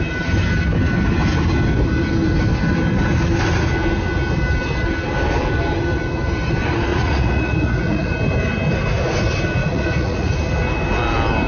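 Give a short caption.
Double-stack intermodal freight train rolling past at a grade crossing: a continuous rumble of steel wheels on rail and well cars, with scattered clicks and faint steady high-pitched tones above it.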